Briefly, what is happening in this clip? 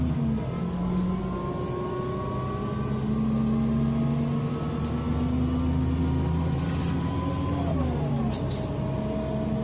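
Mercedes-Benz O345 city bus diesel engine idling steadily.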